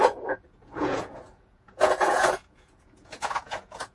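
Hands rummaging and handling a small item: irregular rustling and scraping, in short bursts, the loudest about two seconds in.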